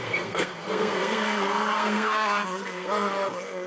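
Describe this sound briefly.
Citroën Saxo rally car running hard at high revs as it comes through a bend and passes close.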